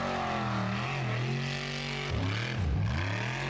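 Formula Offroad buggy's engine revving hard under load on a steep dirt-hill climb. The revs rise and fall and dip sharply twice around the middle before climbing again.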